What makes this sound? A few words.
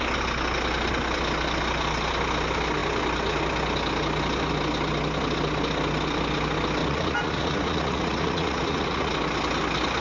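truck engine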